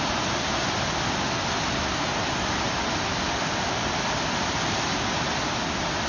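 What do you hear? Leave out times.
Muddy floodwater rushing and churning through irrigation canal gates in a steady, loud rush.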